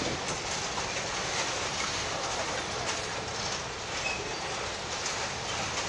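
Freight boxcars rolling past, their steel wheels on the rails making a steady rumble with a clickety-clack over the rail joints.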